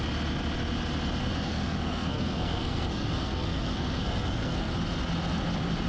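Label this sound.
motorcycle engine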